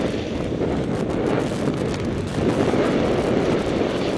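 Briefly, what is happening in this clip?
Snowboard sliding and scraping over packed snow, with wind buffeting the helmet-mounted camera's microphone.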